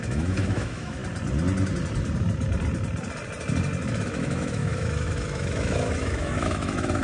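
Motocross dirt bike engine revved up and down again and again, its pitch climbing and falling with each blip of the throttle.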